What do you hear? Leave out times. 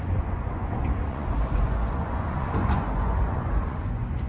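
Road traffic.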